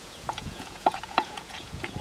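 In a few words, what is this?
chicken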